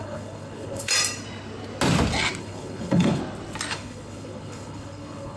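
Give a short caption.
Metal tongs and a spoon clinking and knocking against a steel wok and plates as stir-fried noodles are served out. There are about ten separate sharp strikes with gaps between them.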